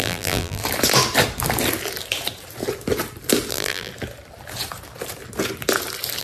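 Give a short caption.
Hands kneading, pressing and stretching a large mass of slime mixed with clay, making sticky crackles and irregular clicks and pops in bursts.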